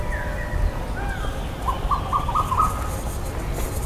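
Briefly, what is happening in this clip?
Birds calling in the trees: a couple of short sliding calls.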